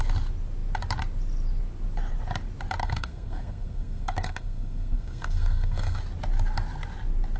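Fingernails tapping on an empty hard plastic water bottle in quick little clusters of clicks, with softer scratching of nails over its ridged sides in between.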